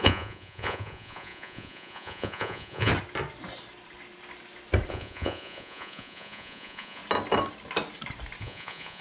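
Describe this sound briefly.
Hot oil sizzling steadily as panko-breaded dryad's saddle mushrooms deep-fry, with kitchen utensils knocking and clattering several times against the counter and pans.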